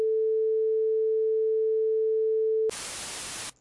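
Television test-card tone: a single steady beep held for nearly three seconds, then cut off by a short burst of TV static hiss that stops about three-quarters of a second later.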